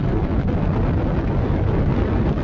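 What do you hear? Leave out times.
Motorcycle on the move: a steady, even rush of wind and engine noise.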